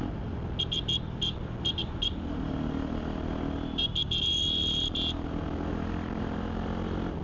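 Motorcycle engine running at road speed through an exhaust whose stock silencer bend pipe has been cut off. A series of short high-pitched beeps sounds twice over it, the second group ending in a longer beep.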